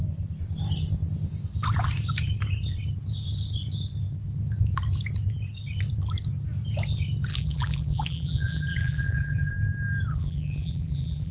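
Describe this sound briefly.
Small birds chirping and calling in short bursts, with a steady low background hum.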